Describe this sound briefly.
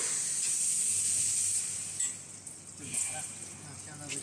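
Automatic chain link fence machine working through its weaving cycles.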